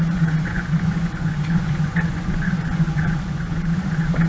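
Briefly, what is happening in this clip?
An off-road 4x4 driving slowly along a dirt track: a steady engine drone with tyre and body noise, and faint higher creaks here and there.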